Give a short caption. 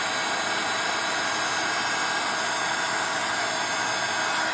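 Handheld craft heat gun blowing steadily while heat-setting a stamped image on card.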